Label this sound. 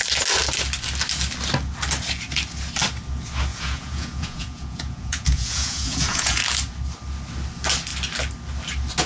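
booster pack wrapper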